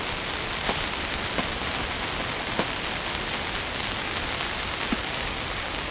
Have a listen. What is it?
Soundscapes > Nature
24h ambiance pt-04 - 2025 04 16 03h00 - 06H00 Gergueil Greenhouse
April, weather, raining, Rural, green-house, windless, early-morning, country-side, MS, rain-shower, Zoom-H2N, Night, over-night, H2N, Gergueil, Bourgogne-Franche-Comte, 2025, plastic, France, field-recording, Mid-side, 21410, rain, Cote-dor